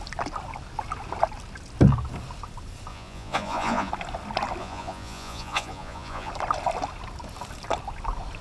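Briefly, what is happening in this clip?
Canoe being paddled.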